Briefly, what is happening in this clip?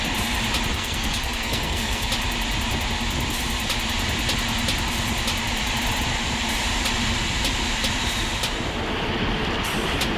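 Wind rushing over the microphone and road rumble while riding a road bicycle.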